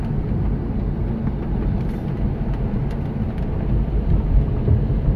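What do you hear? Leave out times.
Steady road noise inside a Toyota Prius driving at about 30 mph on a rain-soaked road: tyres on wet pavement with a low rumble, and faint scattered ticks.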